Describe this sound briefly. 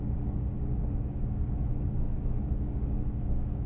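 Cabin sound of a MAN Lion's City A20 NL low-floor city bus under way: a steady drone from its diesel engine over a low rumble of road and tyre noise.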